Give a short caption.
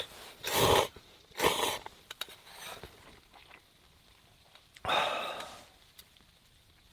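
A person repeatedly blowing on and slurping hot noodles in short breathy bursts, with now and then a sharp click of a metal utensil against the metal cook pot.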